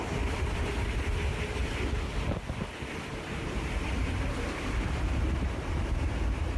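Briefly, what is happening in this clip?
Cabin sound of a rubber-tyred CAF NS-07 metro train pulling out of a station.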